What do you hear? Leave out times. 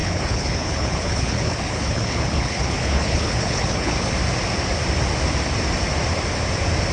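Steady outdoor background noise in woodland: a low rumble under an even hiss, with a constant high-pitched hum.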